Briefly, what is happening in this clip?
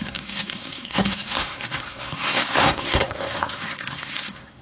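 Pokémon card blister packaging, a clear plastic bubble on a cardboard backing, being torn open and crinkled by hand.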